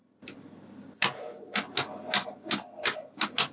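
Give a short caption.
Small neodymium magnet balls clicking sharply as they snap together, in irregular runs of quick clicks separated by short pauses.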